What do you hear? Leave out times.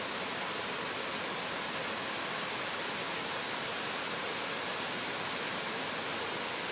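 Waterfall cascade rushing steadily, white water pouring over rock in an even, unbroken noise.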